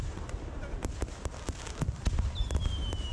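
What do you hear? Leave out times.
Fireworks display: a rapid, irregular barrage of sharp bangs and crackles over a constant deep rumble, with a few short whistles falling in pitch.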